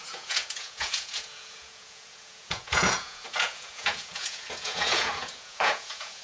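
Soap-mold side panels being lowered and handled on a wooden countertop: a series of light taps and knocks, louder knocks about two and a half seconds in, and one sharp knock near the end.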